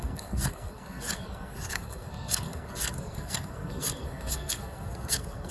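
A D2 steel fixed-blade bushcraft knife shaving wood and bark off the pointed end of a stick in quick strokes, a short, sharp scrape about twice a second.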